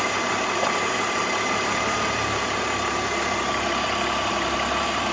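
BMW petrol engine idling steadily with a steady high whine over it, while the oil filler cap is opened to make a deliberate vacuum leak that drives the mixture lean for the lambda sensor test.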